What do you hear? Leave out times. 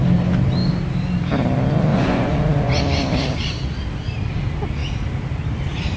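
Birds chirping in short high bursts several times, over a low steady background hum.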